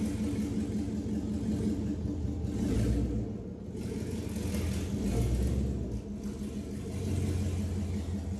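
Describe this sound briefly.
Chevrolet C10 pickup's engine running with a low exhaust note, rising and falling several times as it is given gas while the truck maneuvers.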